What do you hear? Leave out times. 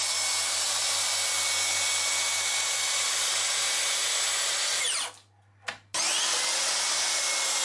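Makita DSP601 18Vx2 (36 V) brushless cordless plunge track saw running and cutting along its guide rail, a steady high motor whine over the cutting noise.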